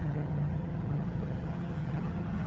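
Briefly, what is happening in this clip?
Street traffic: motor vehicle engines, motorbikes among them, running as a steady low hum.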